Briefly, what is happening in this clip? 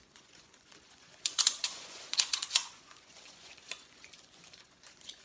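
Sharp crackling clicks of crab and shrimp shells being cracked and picked apart by hand, in two bursts.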